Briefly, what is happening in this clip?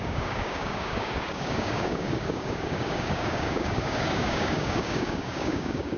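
Wind buffeting the microphone over the steady wash of the sea.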